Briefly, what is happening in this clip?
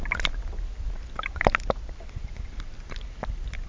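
Lake water sloshing and lapping around a camera held at the surface, heard partly under water, with irregular small splashes and knocks.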